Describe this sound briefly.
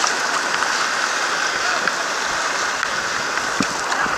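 Rushing water of a whitewater river, a steady hiss that eases slightly as the raft moves toward calmer water. Occasional sharp clicks and knocks.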